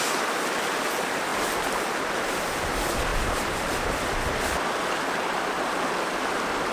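River rapids rushing in a steady, even wash, with a few low rumbles about halfway through.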